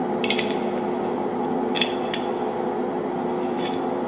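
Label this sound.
hand-held object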